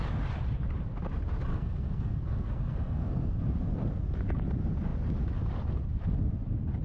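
Wind buffeting a GoPro's microphone during a fast ski descent, a steady low rumble, with the hiss and scrape of skis on packed, tracked snow swelling in short streaks at each turn.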